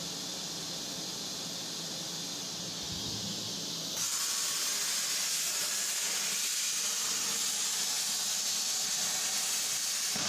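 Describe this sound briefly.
Plasma cutter torch on a homemade CNC table cutting steel plate: a steady hiss.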